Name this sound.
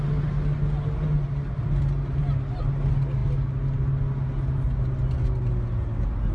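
van engine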